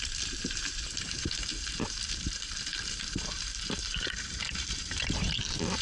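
Underwater crackling of a coral reef heard through the camera: a dense, steady patter of sharp clicks and pops, typical of snapping shrimp. About five seconds in comes a louder rush of water noise.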